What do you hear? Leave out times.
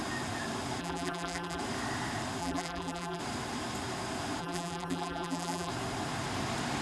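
Natural-gas furnace running with its burners lit: a steady rumble and rush of air.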